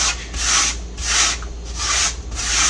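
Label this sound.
grout float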